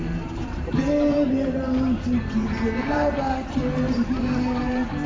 Broadway Market Atmosphere - Hackney Broadway Market, London, UK
A wander along the Broadway Market and back.